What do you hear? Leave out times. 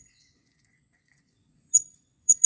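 Blue-crowned hanging parrot (serindit) giving sharp, high-pitched chirps, singly and in quick runs of two or three.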